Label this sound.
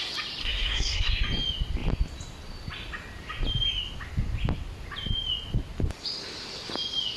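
songbird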